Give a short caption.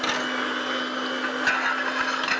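Electric mixer whipping cream in a bowl until thick: a few knocks.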